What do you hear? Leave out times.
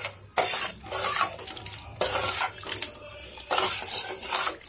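Water being poured into a metal pot of sambar and stirred with a metal ladle: splashing and sloshing.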